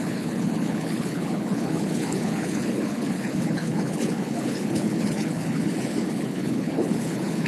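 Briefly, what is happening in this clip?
Steady rushing noise of wind and sea water washing against shoreline rocks.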